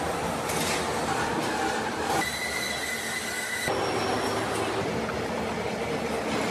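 Gear hobbing machine's hob cutter running through a large steel gear, a steady grinding machine noise with a high-pitched whine that sets in about two and a half seconds in and drops out a second and a half later, where the sound changes abruptly.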